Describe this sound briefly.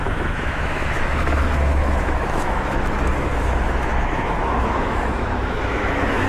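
Electric bike riding noise: tyres rolling and the frame and handlebar mounts rattling with frequent knocks over the paving, under steady wind noise on the microphone.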